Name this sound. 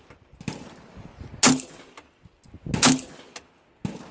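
pistol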